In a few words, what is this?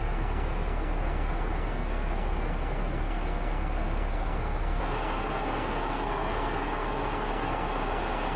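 fire engine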